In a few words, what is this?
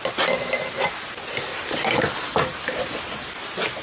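spray can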